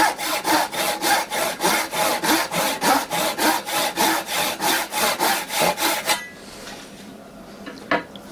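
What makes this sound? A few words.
hand saw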